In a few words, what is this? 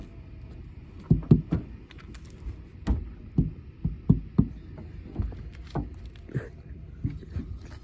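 knocks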